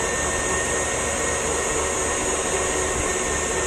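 KitchenAid Artisan stand mixer running steadily, its motor giving a constant whir while it mixes cookie dough.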